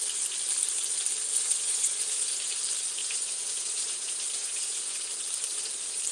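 Hamburger patties frying in a pan on an induction cooktop: a steady sizzling hiss with faint crackles.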